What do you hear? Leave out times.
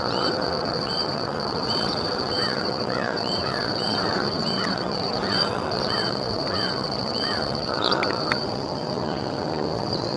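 Outdoor dawn ambience: a steady, high-pitched insect drone with birds chirping over it in repeated short notes.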